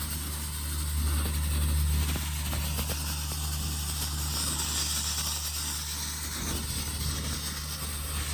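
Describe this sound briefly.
Sandblasting nozzle blasting compressed air and abrasive at a bundle of rusty steel bars.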